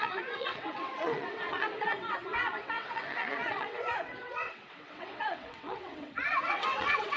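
Several voices, children's among them, talking and calling out over one another, with a brief lull a little past the middle.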